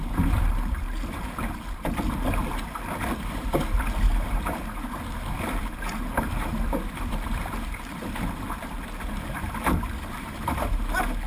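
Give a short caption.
Six-person outrigger canoe under way: paddles dipping and pulling through the water and water washing against the hull, over a low rumble of wind and water on the microphone, with irregular louder splashes.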